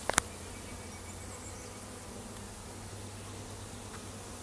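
Steady hum of many honeybees around an opened bee package, with one sharp click just under half a second in.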